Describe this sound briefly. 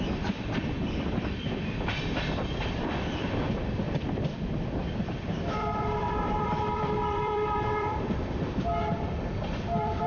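Diesel locomotive running close ahead, heard from the leading coach, with a steady engine and wheel rumble.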